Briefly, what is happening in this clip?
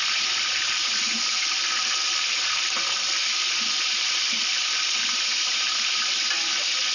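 Whole peeled onions sizzling in hot oil in a large pot: a loud, steady hiss of frying.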